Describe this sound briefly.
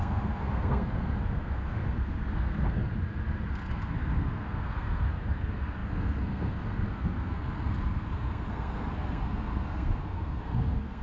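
Road traffic on a busy city boulevard, heard while riding a bicycle along it: cars and buses passing over a steady low rumble, with a few faint clicks.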